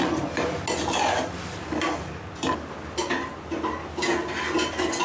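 Metal spoon stirring sugar and water in a metal saucepan to dissolve it for sugar syrup, clinking and scraping against the pan in irregular taps, some with a short ring.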